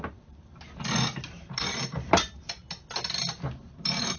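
Dayton 36-inch hand-cranked slip roll being worked through its ratchet-coupled crank handle to roll a small steel sheet: short metallic scraping bursts about once a second, starting about a second in.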